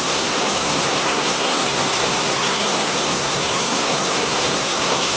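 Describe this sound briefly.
Heavy rain falling steadily, an even hiss of drops on hard surfaces.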